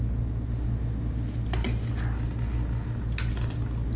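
Plastic water bottle handled and drunk from: a few sharp crinkles and clicks, then a denser run of crackling plastic near the end, over a steady low hum.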